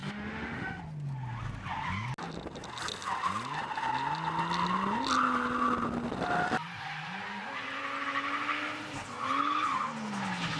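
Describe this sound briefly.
Toyota Mark II sedan drifting, its engine revving up and falling back again and again while the tyres squeal through the slides. The sound changes abruptly several times, cutting between shots.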